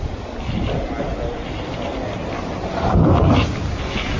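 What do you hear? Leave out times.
Wind buffeting the microphone.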